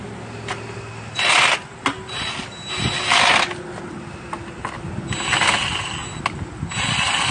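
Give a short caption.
Cordless drill spinning in a series of short bursts, about seven, driving in the bolts that hold the engine cover on the pressure washer.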